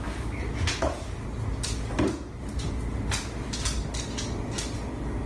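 Handling noise from a phone held up close to a cat: a low steady rumble with scattered clicks and rubs.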